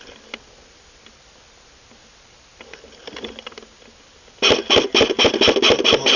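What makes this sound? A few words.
airsoft gun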